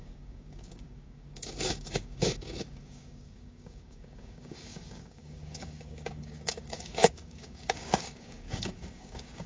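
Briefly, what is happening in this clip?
Snips cutting through the tape and cardboard of a shipping box in a run of short sharp clicks.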